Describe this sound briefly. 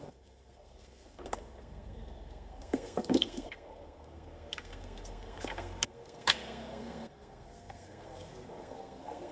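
Çiğ köfte dürüm being assembled by hand on a counter: scattered soft clicks, knocks and squelches from sauce bottles, vegetables and the lavash being handled and rolled, over a low hum and faint background voices.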